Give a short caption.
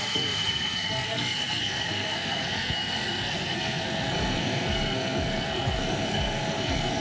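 Cirrus Vision Jet's single Williams FJ33 turbofan running as the jet taxis: a loud, steady high whine over a broad rush of jet noise.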